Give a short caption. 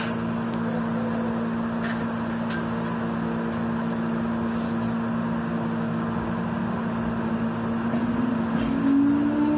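Inside a Nose Electric Railway 1700-series electric train: a steady hum of onboard equipment.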